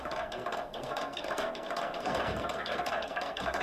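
Foosball table in play: the ball being tapped and controlled by the plastic figures, a quick irregular run of small clicks and knocks, over a steady mid-pitched hum.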